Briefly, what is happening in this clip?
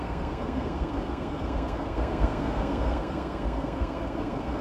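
Steady low rumble and hiss of background machinery noise, with no distinct events standing out.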